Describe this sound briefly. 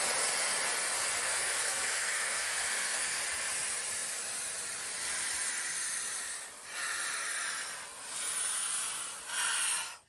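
HG 3/4 No. 1 steam locomotive blowing steam from its open cylinder drain cocks as it moves off.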